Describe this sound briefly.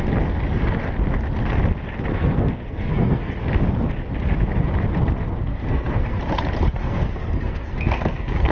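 Downhill mountain bike (GT Fury) descending fast over gravel and dirt: tyres rolling on loose ground and frequent knocks and rattles from the bike over bumps, under heavy wind rush on the action camera's microphone.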